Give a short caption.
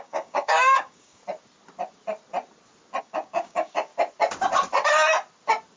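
Hen cackling.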